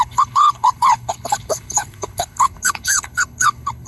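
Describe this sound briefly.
Mini Australian Shepherd puppy whimpering.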